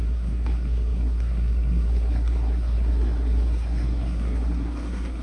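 Steady low rumble of handling and movement noise on a handheld camera microphone as it is carried along. The rumble swells through the middle and eases near the end.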